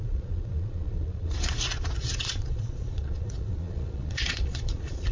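Plastic comic-book sleeve crinkling for about a second as the comic is handled, then a single sharp tap a couple of seconds later, over a low steady hum.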